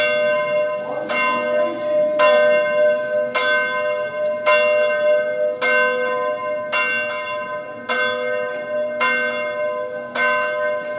Mechelen, Belgique - Mechelen main square
Quiet discussions on the bar terraces, sun is shinning, very much wind, the bell is ringing twelve.